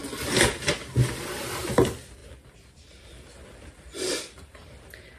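Fabric rustling as a jumpsuit is lifted out and handled for about two seconds, then a brief swish as it is shaken open.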